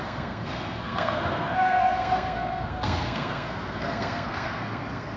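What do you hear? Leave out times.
Ice hockey play in a rink: three sharp knocks of stick and puck, or puck against the boards, over the low hum of the arena, with players' and spectators' voices calling out.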